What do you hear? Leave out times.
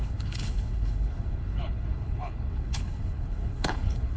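Sharp stamps and clicks from ceremonial guards' boots and rifles on stone paving as the changing of the guard gets under way.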